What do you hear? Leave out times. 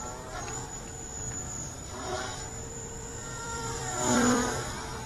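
Oxy 2 Stretch electric RC helicopter flying at low head speed, about 3,700 rpm.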